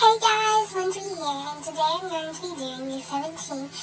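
A young girl singing a short phrase, her voice gliding up and down in drawn-out syllables, over a faint steady low hum.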